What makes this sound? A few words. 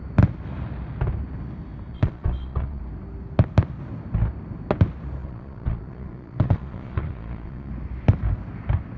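fireworks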